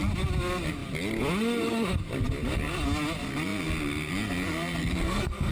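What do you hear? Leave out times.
Motocross bike engine at race pace, heard from a camera on the bike's handlebars: the revs climb and drop again and again as the rider works the throttle and shifts gears.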